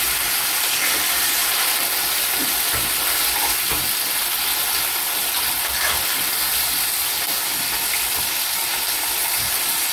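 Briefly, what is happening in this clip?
Pork belly sizzling on a round grill pan over a portable gas burner: a steady, spitting hiss of frying fat. A few sharp clicks of tongs and scissors against the pan stand out.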